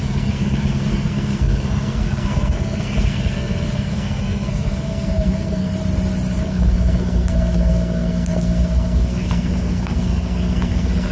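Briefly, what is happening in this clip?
Chevrolet LUV 4x4 double-cab pickup's engine running steadily on the move, heard from inside the cabin.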